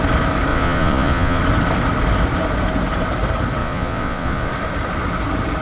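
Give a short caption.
Suzuki Gixxer single-cylinder motorcycle engine running steadily while cruising at a constant throttle, over a low rumble of wind on the microphone.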